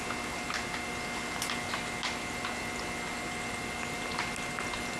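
Wine siphoning through a hose into a plastic wine-on-tap bag: a faint steady flow, with scattered small clicks and crinkles from the plastic bag being held.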